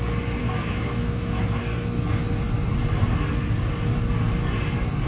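Crickets trilling in a steady, high-pitched night chorus that never breaks, over a faint low background hum.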